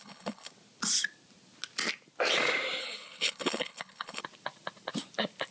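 Pomeranian coughing: a short sharp burst about half a second in, two quick clicks, then a longer burst that trails off. After that comes a run of small quick clicks, about five a second.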